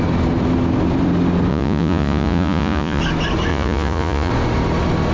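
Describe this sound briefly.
Go-kart engines running hard on track, their pitch rising and falling as the karts accelerate and lift off through corners. A wavering higher-pitched whine or squeal comes and goes several times.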